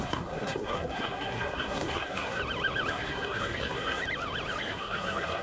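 Feeder spinning reel being wound in steadily to retrieve a hooked fish, its winding whine wavering up and down in pitch.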